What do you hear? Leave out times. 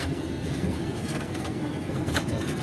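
Safari bus running along a rough dirt track, heard from on board: a steady engine and road rumble with a faint hum and scattered light knocks.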